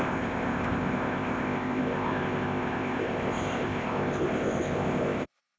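Steady, even rush of indoor room noise with no distinct events, which cuts off abruptly near the end.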